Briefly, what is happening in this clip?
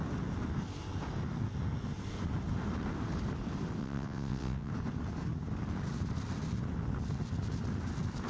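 Motorcycle riding at road speed: steady wind rush buffeting the microphone over the engine and tyre noise.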